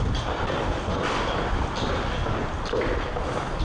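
Footsteps on a concrete floor and rustling tactical gear, with a few sharp knocks.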